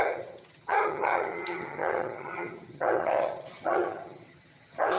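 A dog barking, about six barks roughly a second apart.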